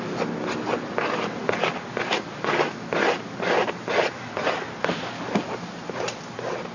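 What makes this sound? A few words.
painting on canvas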